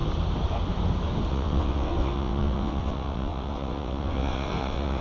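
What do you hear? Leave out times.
City street traffic: a bus and cars running, with wind rumbling on the microphone as a steady low roar.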